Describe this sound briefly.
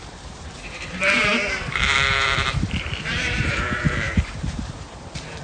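Zwartbles ewes bleating, about seven quavering calls from several sheep, some overlapping.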